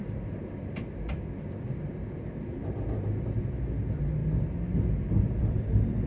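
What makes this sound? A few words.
streetcar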